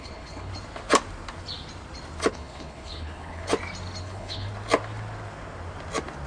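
Knife cuts chamfering the end of a green-wood twig whistle's mouthpiece: six sharp clicks about a second and a quarter apart, each a blade snapping through a shaving. Faint high chirping in the background.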